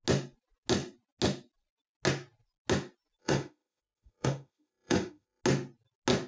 Sound effects > Objects / House appliances
Banging a Sieve on a Desk
Banging the edge of my long-suffering but great-sounding sieve on a desk.